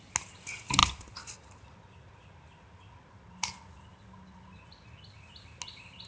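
A few sharp clicks and knocks of handling in a pickup truck's cab as the driver's door is opened, sparse and separated by quiet.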